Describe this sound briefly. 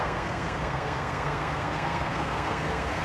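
Ornamental fountain jets splashing steadily into a pool, with a low rumble underneath.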